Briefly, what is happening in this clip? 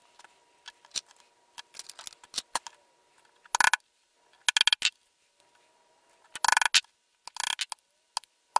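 Hand tools, hardware and leather being handled on a wooden leatherworking bench: scattered small clicks and taps.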